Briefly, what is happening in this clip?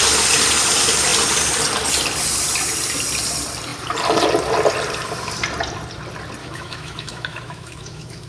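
Zurn urinal flushing.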